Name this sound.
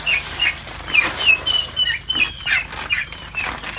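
chicken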